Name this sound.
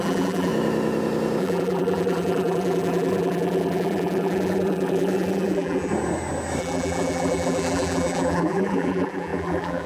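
RC bulldozer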